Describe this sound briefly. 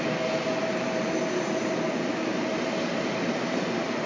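ICE T electric multiple unit, two sets coupled, pulling out of an underground station platform: wheels rolling and clacking past, with a slowly rising electric motor whine as the train gathers speed.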